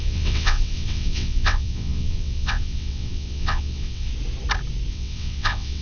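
A clock ticking steadily, a clear tick about once a second with fainter ticks between, over a low, quiet room hum.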